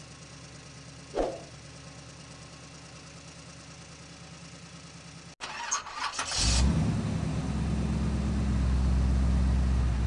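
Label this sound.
engine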